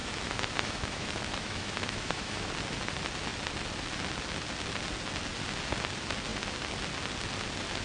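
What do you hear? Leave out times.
Steady hiss of an empty soundtrack from a silent film transfer, with a few faint clicks scattered through it.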